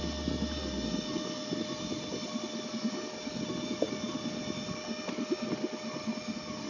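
Steady wind and water noise around a small boat on open sea, with a faint steady hum. A low rumble dies away about a second in and returns near the end.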